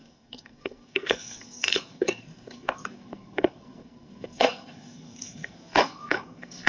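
Handling noise: a scattering of light clicks, taps and knocks from small objects and plastic toys being moved about, irregular and with no rhythm, a few sharper knocks in the last couple of seconds.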